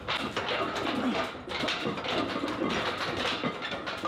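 Indistinct voices talking in a small gym room, with a series of sharp knocks and clanks from gym equipment.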